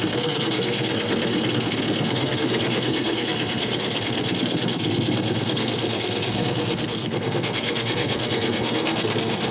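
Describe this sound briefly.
Wood lathe running while a turning gouge cuts a freshly dug, green sassafras root blank: a loud steady cutting noise over the motor's hum.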